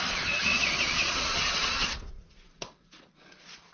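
Cordless drill driving a long auger bit through a solid log wall at full speed, with a wavering high whine over the grinding of wood. It stops abruptly about two seconds in, as the hole comes through, and a few light knocks follow.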